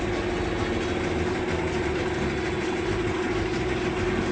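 Yamaha 15 HP outboard motor idling steadily, its pitch even with no revving.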